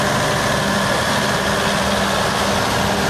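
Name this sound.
diesel generator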